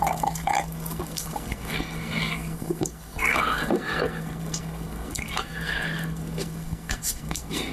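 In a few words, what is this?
pouring liquid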